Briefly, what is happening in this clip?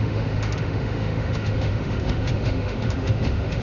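Tractor engine running steadily, heard from inside the cab.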